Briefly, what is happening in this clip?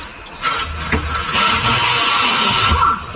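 Metal clicks and knocks from the front lower control arm being worked into place under the car.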